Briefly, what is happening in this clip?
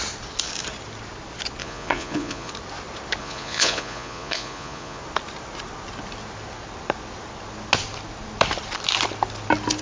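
Hatchet chopping and splitting small pieces of wood into kindling on a log: an irregular series of sharp chops, some in quick pairs, with short pauses between.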